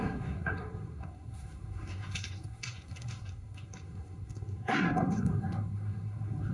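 A single sharp knock of a hand tool against the steel door sill of a Model A roadster body about four and a half seconds in, ringing and dying away over about a second. Faint ticks and handling noise come before it.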